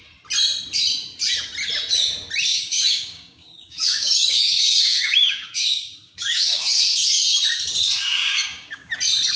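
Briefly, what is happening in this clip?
A flock of cockatiels calling, with repeated harsh chirps and screeches.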